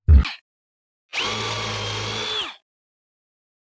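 A short thump about a third of a second in, then a cordless drill with a 3/8-inch fastener bit running steadily for just over a second, pre-drilling a screw hole in a pine board, and winding down as the trigger is released.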